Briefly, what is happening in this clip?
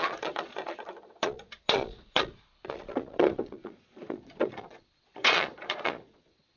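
A knife striking and scraping wood in quick repeated strokes.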